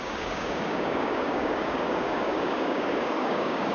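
River rapids rushing over rocks, a steady, even rush of white water.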